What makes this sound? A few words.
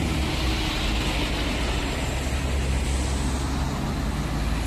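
bus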